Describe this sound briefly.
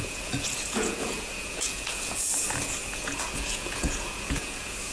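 Close-miked chewing and wet mouth sounds from a mouthful of chicken biryani eaten by hand, with fingers squishing and mixing rice against a steel plate. The sounds come as irregular short thumps and clicks, over a faint steady high whine.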